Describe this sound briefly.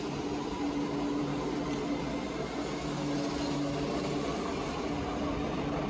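E4 series double-decker Shinkansen, a 16-car train, pulling out from a standstill and gathering speed past the platform. There is a steady rolling rumble, and a motor whine that rises slowly in pitch as it accelerates.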